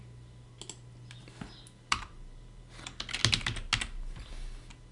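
Computer keyboard typing: irregular keystrokes tapping out a terminal command, with a quick run of keys about three and a half seconds in, over a low steady hum.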